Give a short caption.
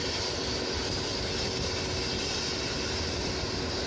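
Eurocopter EC135 helicopter with Fenestron tail running on the ground with its twin turbines and rotors turning, giving a steady turbine whine over the rotor noise, waiting to lift off.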